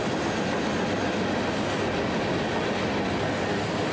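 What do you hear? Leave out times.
Freight train cars rolling past at close range: a steady, loud noise of steel wheels running on the rails, with the rattle of boxcars and tank cars.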